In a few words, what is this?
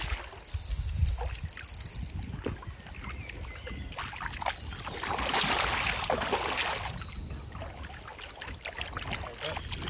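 fish splashing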